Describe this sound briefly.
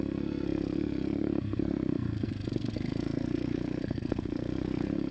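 Pit bike engine running steadily under throttle while being ridden, with a few short drops in the engine note.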